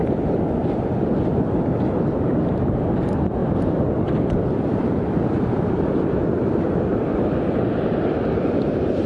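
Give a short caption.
Strong, steady wind buffeting the microphone over the rush of breaking surf.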